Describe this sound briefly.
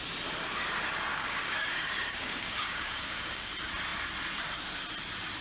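Pressure-washer jet spraying into a tractor's hydraulic oil cooler and onto concrete.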